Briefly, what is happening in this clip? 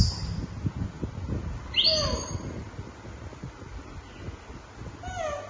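Baby macaques giving about four short, thin, high-pitched squeaking calls, each sweeping steeply up or down in pitch.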